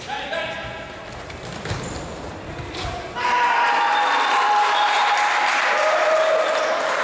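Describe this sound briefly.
Indoor futsal game heard in an echoing sports hall: voices shouting and calling across the court, with the ball thudding on the wooden floor.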